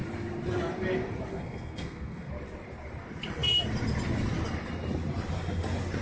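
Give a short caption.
Bus engine and road noise heard from inside the moving bus, a steady deep rumble.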